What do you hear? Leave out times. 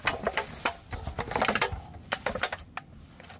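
Irregular sharp knocks and taps of food preparation by hand, in two busy spells with a quieter stretch between.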